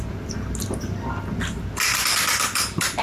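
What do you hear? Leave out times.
Seafood shells being cracked and peeled by hand: scattered sharp clicks and crackles.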